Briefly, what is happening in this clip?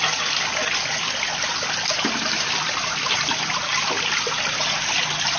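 Steady hissing noise, like trickling water.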